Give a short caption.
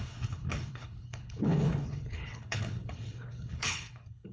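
Irregular hard plastic clicks, taps and knocks from handling a chrome Mercedes star emblem and a plastic diamond-pattern grille as the emblem is pressed and fitted into place.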